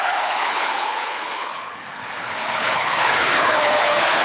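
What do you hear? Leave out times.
A car being driven hard, its engine pitch sweeping up and down several times.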